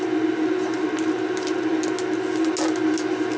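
Small scattered clicks and light rattling as multimeter test leads are unplugged and handled, over a steady hum.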